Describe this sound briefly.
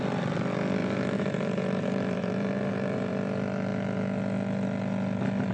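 Bored-up Yamaha Mio scooter's single-cylinder engine, taken out to 150cc, running loud at high, nearly steady revs through an aftermarket racing exhaust while being ridden.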